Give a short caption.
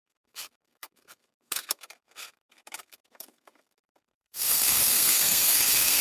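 Angle grinder cutting lengthwise through PVC drain pipe, heard quietly as a steady hiss.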